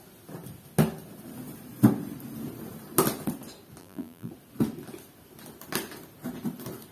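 A knife cutting and scraping at the packing tape on a cardboard box, with a series of irregular sharp scrapes and knocks on the cardboard.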